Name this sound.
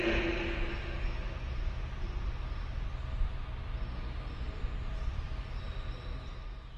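PA announcement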